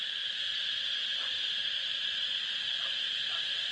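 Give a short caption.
A steady, high-pitched insect chorus droning without a break, with a few faint knocks and rustles underneath.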